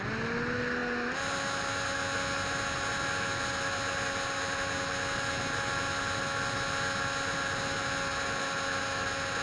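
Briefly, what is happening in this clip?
RC airplane's electric motor and propeller whining in flight over a steady hiss.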